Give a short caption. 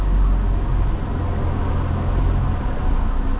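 Car engine and tyre rumble heard from inside a slowly moving car, a steady low drone with faint voices now and then.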